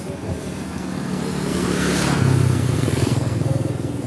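A motorcycle passing close by on the path. Its engine grows louder, drops in pitch as it goes past about two and a half seconds in, then fades away.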